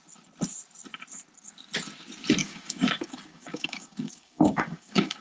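Irregular rustling, crackling and clicks of bark-chip substrate shifting under a toad as a garter snake swallows it, with a louder crunch about four seconds in.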